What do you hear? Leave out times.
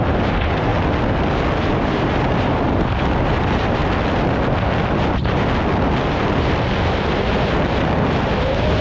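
Wind buffeting the microphone of a handlebar-mounted camera on an e-bike at high speed, a steady loud rushing rumble.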